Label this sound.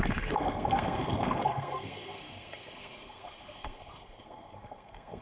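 water splashing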